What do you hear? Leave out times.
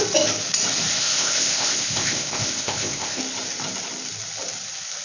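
Cashew, almond, poppy-seed, ginger and green-chilli masala paste sizzling in oil in a kadai while a steel spatula stirs and scrapes it around the pan.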